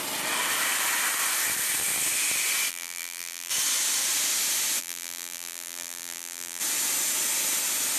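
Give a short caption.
5-litre accumulator blow moulding machine running with a steady mechanical hum.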